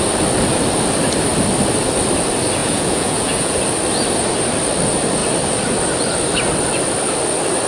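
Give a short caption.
Outdoor field ambience: a steady low rumble, a thin, steady high-pitched insect drone, and a few faint, scattered bird chirps.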